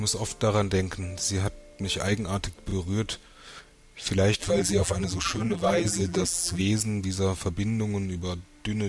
Pias Geschichte - P.s Geschichte